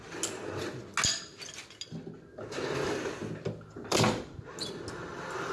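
Sharp metallic clanks of a tool on steel rebar ties sticking out of a concrete column: one right at the start, one about a second in with a brief metallic ring, and another about four seconds in, with softer scraping between.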